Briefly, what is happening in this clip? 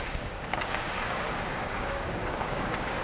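Ice hockey play: sharp, irregular clacks of sticks and puck striking, over steady noise of the ice arena.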